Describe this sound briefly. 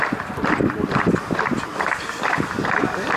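Indistinct voices of a group of people talking over one another, with no single clear speaker.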